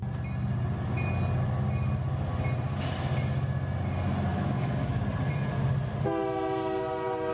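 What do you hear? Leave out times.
Union Pacific freight train's diesel locomotives rumbling past and sounding a multi-tone air horn in two long blasts.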